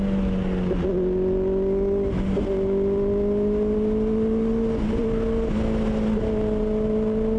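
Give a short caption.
Kawasaki Ninja ZX-4RR's 399 cc inline-four running through an aftermarket Austin Racing muffler, holding steady revs at cruising speed with small rises and falls.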